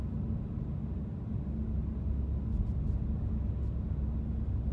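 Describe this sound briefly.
Car driving in city traffic.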